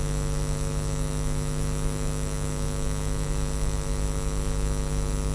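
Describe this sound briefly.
Steady electrical mains hum, a low buzz with many even overtones, holding constant throughout.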